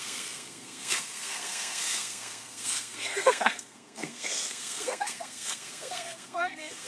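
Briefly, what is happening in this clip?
Dry fallen leaves rustling and crackling as a person digs and burrows into a leaf pile.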